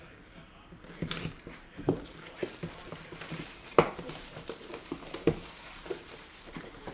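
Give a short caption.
Hands unwrapping and opening a shrink-wrapped cardboard trading-card box: plastic wrap crinkling.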